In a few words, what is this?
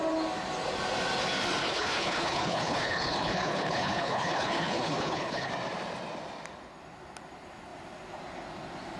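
freight train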